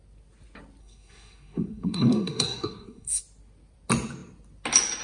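Clinks and knocks of a hand handling glass beer bottles on a tabletop, starting about one and a half seconds in, with a rushing noise about a second long near the end.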